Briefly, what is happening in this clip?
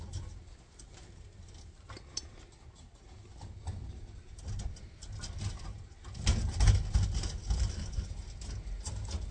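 Rex rabbits' feet scrabbling and thumping on a wire cage floor, with the cage wire rattling, as a buck mounts a doe to breed her.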